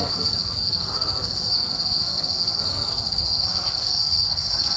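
Steady high-pitched insect chorus, trilling with a slight pulse.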